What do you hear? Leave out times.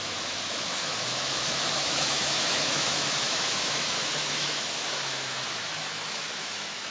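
Heavy rain and rushing floodwater making a loud, steady roar.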